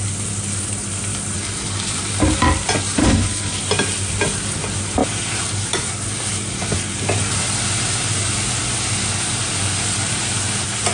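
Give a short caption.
Diced onion frying in oil in a saucepan.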